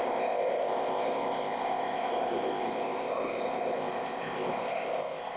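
Radio-controlled model tipper truck driving: a steady mechanical running hum with a motor whine.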